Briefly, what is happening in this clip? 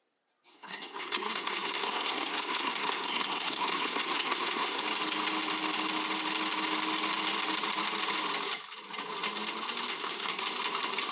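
Singer 15C straight-stitch sewing machine running steadily as it stitches a seam through thin fabric.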